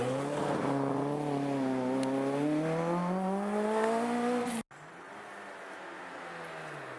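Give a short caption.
Rally cars passing one at a time on a gravel stage, among them a Peugeot 205 and a Peugeot 106: their engines rev up and drop back again and again as they take the corner and accelerate away.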